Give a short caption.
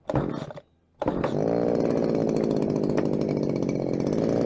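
The 22cc two-stroke engine of a Gardenline BG-35011 hedge trimmer is pull-started: three short tugs on the recoil starter.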